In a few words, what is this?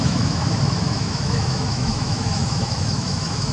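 outdoor ambience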